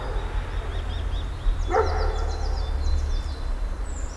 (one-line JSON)
{"title": "Martha-Stein-Weg, Bad Berka, Deutschland - Early Spring in Germany", "date": "2021-02-20 14:00:00", "description": "Binaural recording of a feint sign of early Spring 2021 in a Park in Germany. Best spatial imaging with headphones.\nRecording technology: BEN- Binaural Encoding Node built with LOM MikroUsi Pro (XLR version) and Zoom F4.", "latitude": "50.90", "longitude": "11.29", "altitude": "276", "timezone": "Europe/Berlin"}